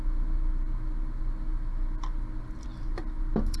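Steady low electrical hum of room tone, with two faint clicks, the second and stronger one near the end.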